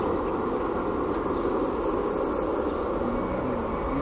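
Steady engine rumble of a jet airliner on final approach, just before touchdown. About one and a half seconds in comes a short, rapid, high chirping trill, like a bird or insect.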